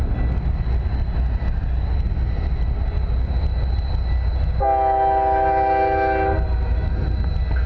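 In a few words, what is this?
train horn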